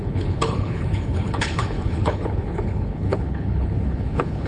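Scattered light clicks and taps of a projector circuit board and its small wire connectors being handled and fitted by hand, over a steady low hum.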